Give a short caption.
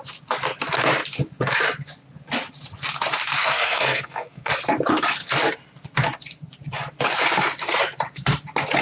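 A sealed box of 2016-17 Upper Deck SP Authentic hockey cards being torn open and its packs taken out.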